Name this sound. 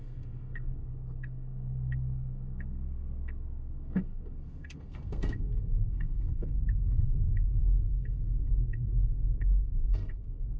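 car turn signal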